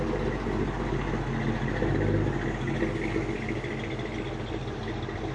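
Two customized vintage Ford sedans driving slowly past one after the other, their engines running at low speed with a steady low note. The sound is loudest near the middle as they pass close by, then eases off.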